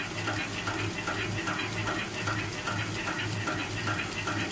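Flour-clay flow-wrap packing machine running at speed, its wrapping and sealing cycle repeating in an even rhythm about two to three times a second over a steady motor hum.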